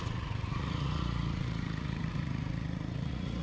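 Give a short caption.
Motorcycle engine running with road noise, its low hum shifting slightly in pitch.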